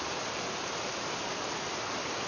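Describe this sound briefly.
White water of a mountain stream rushing over rocks, a steady hiss.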